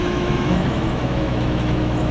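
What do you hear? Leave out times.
Engine of a DESEC TL 70 track-laying machine running steadily, with scattered metallic knocks. The sound breaks off and changes abruptly several times.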